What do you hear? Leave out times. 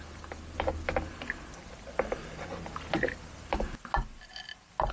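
Clicks and knocks of plastic and ceramic kitchenware handled on a cutting board.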